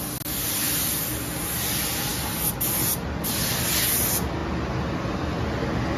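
Compressed-air paint spray gun hissing as it coats a motorcycle gas tank, cut off briefly twice around two and a half seconds in, then stopping about four seconds in.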